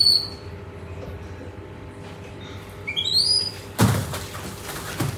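Baby monkey giving two short, high, rising squeals about three seconds apart, followed by a thump and a few fainter knocks.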